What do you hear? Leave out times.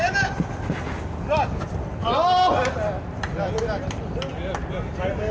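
Footballers shouting to one another across a small-sided artificial-turf pitch. There are a handful of short calls.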